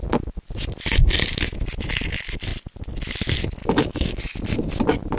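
Walnut kernels crumbled between the fingers: faint, irregular dry crackling and rustling with small clicks.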